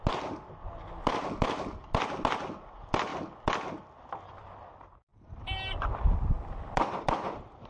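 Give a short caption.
Handgun fire on an outdoor range: rapid pistol shots, mostly in fast pairs and short strings, with brief pauses between groups as the shooter moves between positions.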